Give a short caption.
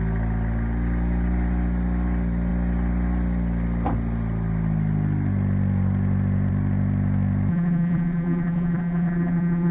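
Kia Cerato (Forte) GT's 1.6-litre turbocharged four-cylinder idling through its stock exhaust after a cold start, the idle speed shifting slightly a few times.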